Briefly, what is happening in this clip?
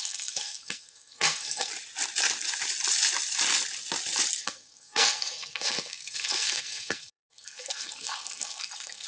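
Dry leaves and palm fronds rustling and crackling as hands rummage through them in a shallow stream bed, with a little trickling water; the sound breaks off abruptly a few times.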